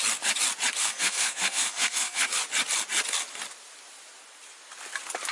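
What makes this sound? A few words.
hand saw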